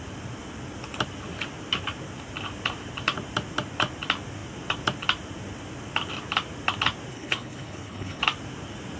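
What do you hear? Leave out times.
Computer keyboard keys and mouse buttons clicking irregularly: scattered single clicks with quicker runs of several clicks now and then, over a faint steady hum.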